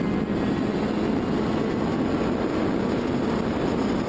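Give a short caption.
Racing kart's two-stroke engine at full race revs, heard from onboard.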